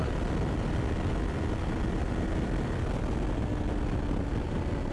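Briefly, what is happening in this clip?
Kawasaki Ninja 400 parallel-twin engine running at highway speed under heavy wind rush on the microphone. Its note sinks slowly.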